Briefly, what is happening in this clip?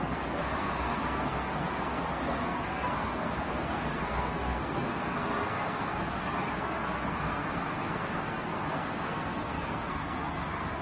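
Steady, even rumble of outdoor traffic and construction-site machinery.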